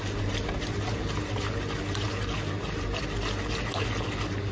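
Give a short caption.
A silicone-coated balloon whisk beating a liquid cocoa mixture in a granite-coated pot, making a steady wet swishing.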